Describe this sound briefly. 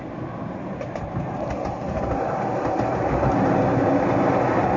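Miniature ride-on railway train rolling along its track.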